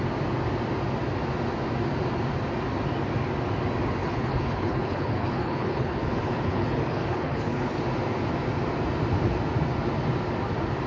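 Steady hum from a Siemens Vectron (class 193) electric locomotive standing at the platform, with no change in pitch or level.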